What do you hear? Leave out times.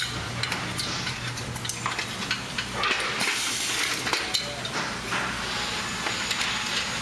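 Aluminium platform parts clanking and knocking as they are handled, stepped on and pinned together. Under this runs a steady hum of workshop machinery.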